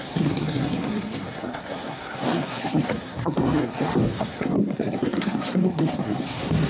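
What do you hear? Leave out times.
Water splashing at the side of a small metal dinghy, with repeated knocks and clatter as a lobster pot, its buoy and rope are handled against the hull.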